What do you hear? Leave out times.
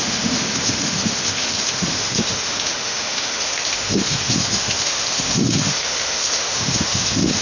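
Heavy rain falling steadily in a thunderstorm, with close drops ticking on a surface.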